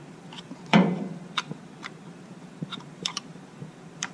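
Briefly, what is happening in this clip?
Small metal clicks and taps in an automotive distributor as a condenser is worked into its bracket with a hand tool.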